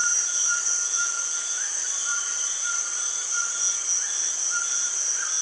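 Night-time cricket chorus: a steady high-pitched insect trill, fading in at the start, with a lower trill that breaks off and starts again every second or so.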